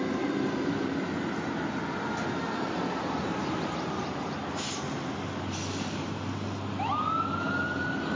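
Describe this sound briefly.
Fire apparatus pulling out of the station.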